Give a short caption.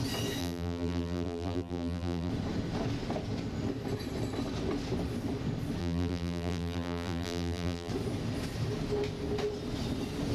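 Passenger coach wheels running on jointed track, clicking over rail joints.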